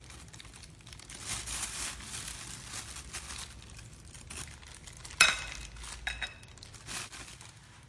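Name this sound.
plastic bag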